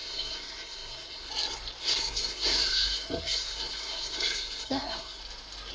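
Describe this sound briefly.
A spatula stirring softened tomatoes and fried onions in hot oil in a steel pot.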